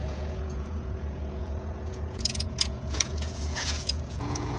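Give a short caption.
Metal clinks and knocks of steel hand tools working on a Cat 3512B engine block during cylinder liner removal, over a steady low hum. The knocks come in clusters.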